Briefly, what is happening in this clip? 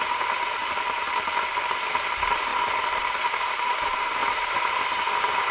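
Kettle boiling.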